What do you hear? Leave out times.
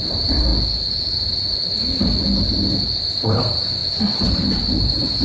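Steady, high-pitched insect trill running without a break.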